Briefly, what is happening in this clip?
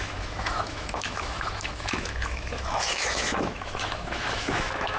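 Close-miked eating by hand: chewing and crunching of chicken feet, with many short clicks and smacks of fingers working rice on banana leaves, over a steady low hum.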